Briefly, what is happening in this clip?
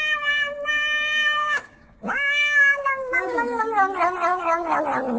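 Domestic cat meowing in three long drawn-out calls.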